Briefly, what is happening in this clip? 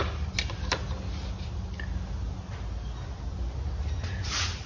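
Pencil scratching along a thin wooden template board and clear plastic ship curves clicking and tapping on a wooden bench as they are shifted, a few scratchy strokes and several short clicks.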